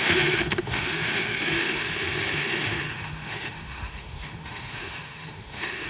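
Plastic wheels of a wheeled cooler box rattling and crunching over a gravel road, together with footsteps on the gravel. The sound grows fainter as the cooler is pulled away.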